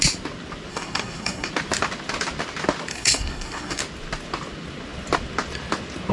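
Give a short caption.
Scattered, irregular light clicks and ticks.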